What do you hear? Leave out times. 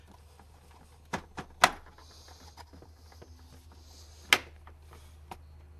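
Plastic dash console panel of a golf cart being handled and pressed back into place: scattered light clicks and rattles.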